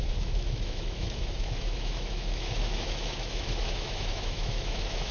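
Heavy rain drumming on a car's roof and windscreen, heard from inside the cabin over the steady low rumble of the car on the road.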